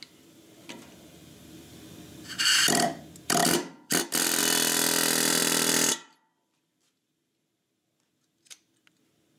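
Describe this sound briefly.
Pneumatic air hammer driving K-Line bronze guide liners into the valve guides of a cast-iron big block Chevy cylinder head. A couple of short bursts.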